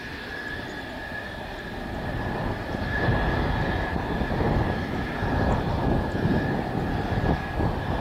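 Mitsubishi F-2B fighter's F110 turbofan running in dry thrust without afterburner: a steady high whine over a jet rumble that grows louder about two and a half seconds in as the jet rolls down the runway. Wind buffets the microphone.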